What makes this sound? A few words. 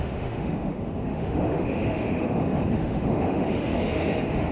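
wind noise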